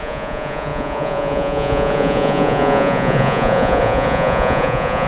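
Semi-truck air horn held for several seconds as the tractor-trailer drives past, its pitch dropping partway through as it goes by, over the low rumble of the truck's engine and tyres.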